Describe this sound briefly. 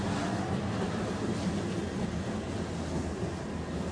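AKN commuter train passing close by at a level crossing.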